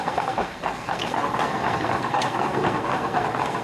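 Goat milking machine running in the milking parlour: a steady hiss with faint, irregular clicks as the milking clusters work and are handled.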